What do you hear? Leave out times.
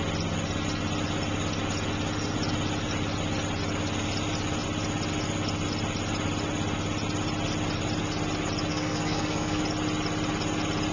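Engine-driven portable welding machine running steadily.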